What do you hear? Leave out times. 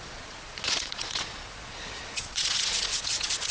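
Paper meat wrapping crinkling and rustling under hands.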